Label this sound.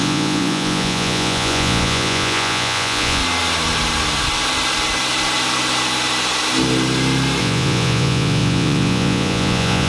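car engine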